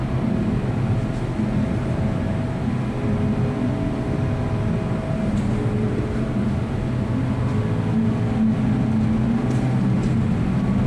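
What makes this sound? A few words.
MIG welder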